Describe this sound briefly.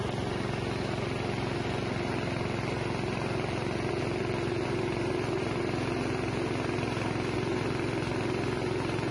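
Small 6.5 hp petrol engine running steadily, driving a rice milling machine, with the mill's mechanism turning along with it.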